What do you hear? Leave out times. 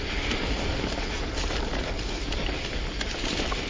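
Mountain bike being ridden over rough, wet ground: wind on the microphone and tyre rumble, with scattered knocks and rattles.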